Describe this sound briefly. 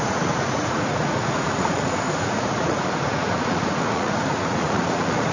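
The Hozu River flowing, a steady rushing of water with no break, and the steady high drone of cicadas above it.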